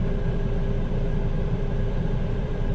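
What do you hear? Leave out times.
JCB telehandler's diesel engine idling steadily, heard inside the cab, with a constant hum running underneath.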